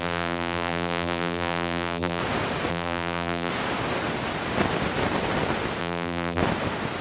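Steady hiss of a camcorder's own recording noise, with no other sound to pick it up, and a couple of faint clicks about five and six and a half seconds in.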